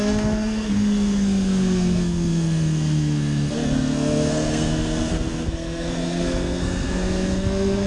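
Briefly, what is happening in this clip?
Honda CBR650R inline-four engine riding through traffic, its note climbing under throttle and dropping back at gear changes several times.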